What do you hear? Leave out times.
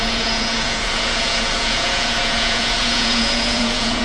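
Two Aurizon diesel-electric locomotives, 5045 and 5023, running light towards the microphone, their engines giving a steady hum over an even wash of noise.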